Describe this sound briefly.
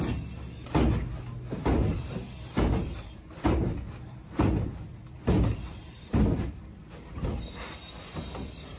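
Pick head axe chopping into an OSB sheathing wall.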